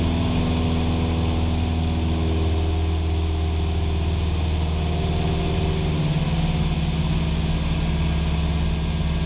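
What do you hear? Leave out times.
Cessna 172's piston engine and propeller droning steadily in flight, heard from inside the cockpit.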